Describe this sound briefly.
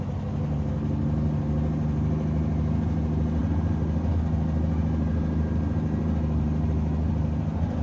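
Heavy truck's diesel engine running under way, heard from inside the cab.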